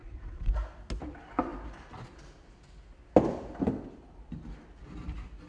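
Wooden beehive frames being handled: a handful of knocks and clicks of wood on wood, the loudest a sharp knock about three seconds in.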